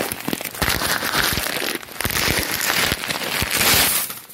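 Crinkling and rustling of a 50 lb plastic bag of chicken layer feed being lifted and loaded into a shopping cart, with several dull thumps as it is handled and set down.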